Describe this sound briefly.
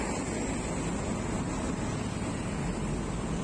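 Wind buffeting the microphone over steady street traffic.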